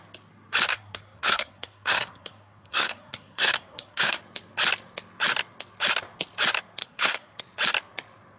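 LCT LTS-Keymod 13.5 airsoft electric gun (AEG) firing single shots on semi-auto: about fifteen sharp cracks, roughly three every two seconds, several followed by a fainter click.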